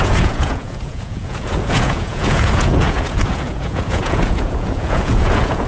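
Strong wind gusts battering a Tarptent ProTrail ultralight tent, heard from inside: the tent fabric flaps and snaps again and again over a heavy, surging wind rumble on the microphone.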